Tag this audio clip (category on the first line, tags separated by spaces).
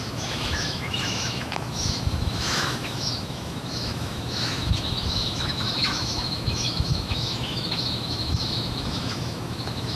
Soundscapes > Nature
nature field-recording park outdoors spring birds